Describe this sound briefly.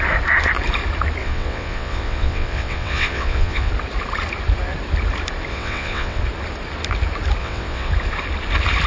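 Water slapping and splashing against a plastic kayak hull in choppy open water, with wind rumbling on the microphone.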